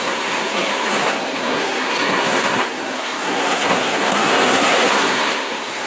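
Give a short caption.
Surf breaking and washing up a sandy beach, a steady rush of noise that swells and eases, with wind buffeting the microphone.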